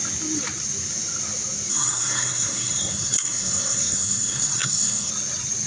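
Steady high-pitched insect chorus, with two sharp clicks about a second and a half apart near the middle.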